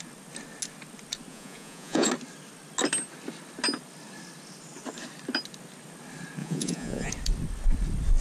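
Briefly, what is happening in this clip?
Metal hand tools clinking: a socket and extension being handled and fitted onto the lower-unit bolts of an outboard.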